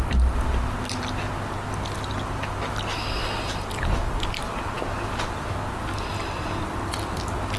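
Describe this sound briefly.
Close-miked chewing of a mouthful of rice and food eaten by hand.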